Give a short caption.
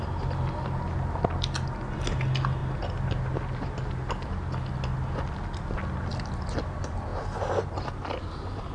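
Close-miked chewing and mouth sounds of a person eating rice and vegetable dishes by hand, with many short wet clicks and smacks, over a steady low hum.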